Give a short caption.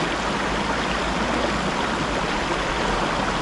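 Small rocky mountain stream running over stones in a steady rush of water.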